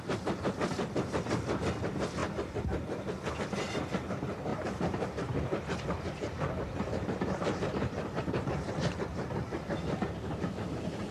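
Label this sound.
steam locomotive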